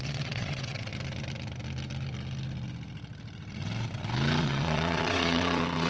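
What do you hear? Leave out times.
Off-road hillclimb buggy engines revving hard in repeated bursts, the pitch rising and falling as the driver works the throttle up a steep dirt slope.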